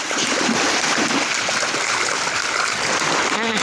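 Shallow seawater splashing and sloshing around a person's legs as he wades in, with small waves washing in the shallows. A voice speaks briefly near the end.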